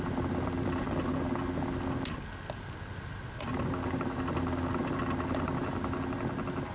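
Small motor of a rotating display turntable humming steadily with faint rapid ticking. Two sharp clicks stop the hum a little over one and a half seconds in, and another click a second and a half later brings it back.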